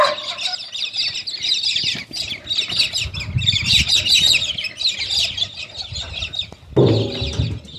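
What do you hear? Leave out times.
A person laughing in repeated bursts while two dingoes play chase.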